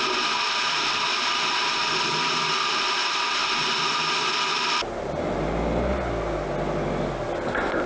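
A steady hiss for about the first five seconds, then a 4x4's engine running with a low rumble, with a couple of light knocks near the end.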